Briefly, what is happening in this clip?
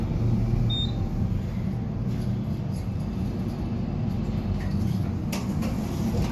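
Fujitec elevator car in motion.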